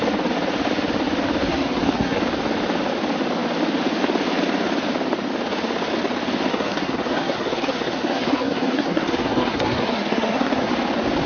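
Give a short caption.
Helicopter hovering overhead during a rescue hoist, its rotor and engine noise loud and steady, with gusts buffeting the microphone.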